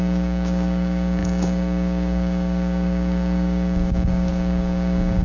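Steady electrical mains hum, with a few soft low thumps about three and a half seconds in and again near the end.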